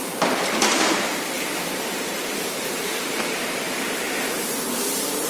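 Two sharp clanks of a metal hand tool, about half a second apart, against a steady workshop hiss.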